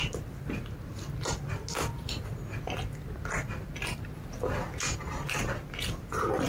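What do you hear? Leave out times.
A person eating close to the microphone: biting and chewing chicken wing.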